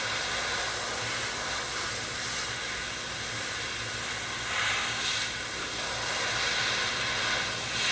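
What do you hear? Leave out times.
Gravity-feed airbrush spraying paint, a steady hiss of air.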